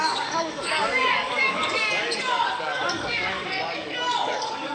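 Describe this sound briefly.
Basketball bouncing on a hardwood gym floor during live play, with sharp sneaker squeaks as players cut and stop, echoing in a large hall. Players' voices call out over it.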